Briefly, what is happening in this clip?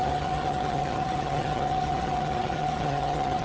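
Vertical milling machine's spindle running at constant speed with a drill bit in its chuck: a steady high tone over even motor and drive noise.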